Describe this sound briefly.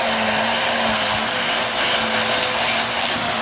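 Bissell vacuum cleaner running steadily through its hose nozzle, a rushing suction noise with a high motor whine that wavers slightly in pitch, and a few clicks as pieces of a pile of lint, coins and buttons are drawn in.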